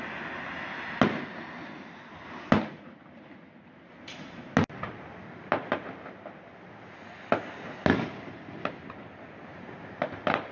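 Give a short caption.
Aerial fireworks display heard from afar.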